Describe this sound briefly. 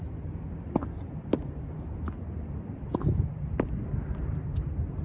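Tennis ball being rallied against a brick wall with a racket.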